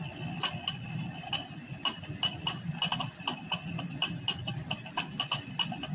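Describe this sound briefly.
Hot water bath heating on a hot plate.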